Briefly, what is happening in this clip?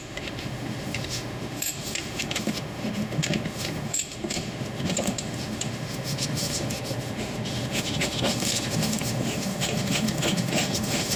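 Light metallic clicks, clinks and scrapes of a brake rewind tool being fitted to a rear brake caliper piston and wound, screwing the piston back into the caliper. The clicks come irregularly, a few at a time, with no steady rhythm.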